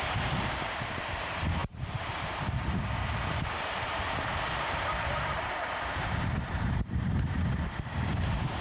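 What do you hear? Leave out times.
Heavy construction machinery running on a building site: a steady engine rumble with ground-working noise, breaking off briefly several times at cuts.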